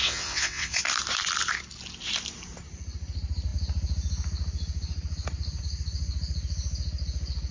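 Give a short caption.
Dry bamboo leaf litter crunching and crackling in a few sharp bursts as a hand works among the shoots.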